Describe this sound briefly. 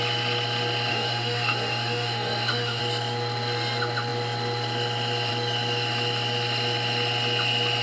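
Benchtop bandsaw running steadily while its blade cuts through a small block of wood.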